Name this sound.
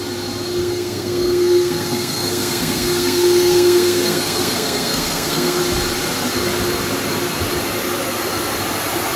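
air mover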